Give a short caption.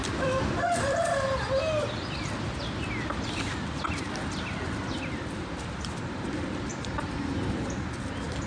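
Chickens calling.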